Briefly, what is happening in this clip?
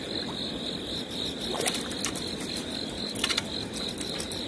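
Crickets chirping in a steady, fast pulsing trill through the night air.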